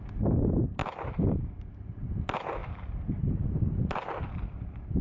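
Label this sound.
pistol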